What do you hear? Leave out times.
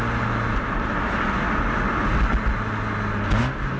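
A Mazda RX-8's naturally aspirated twin-rotor rotary engine (13B Renesis) running at mid-range revs through its muffler while being driven hard down a winding road.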